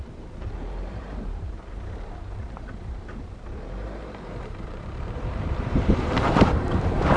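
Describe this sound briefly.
A Ford Fiesta driving on a snow-covered road, heard from outside the car by the door mirror. A low engine and road rumble comes first.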